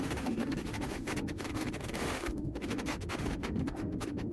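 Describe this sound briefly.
Tile adhesive being dumped from a bucket onto the back of a large tile and worked with a trowel: a few sharp knocks.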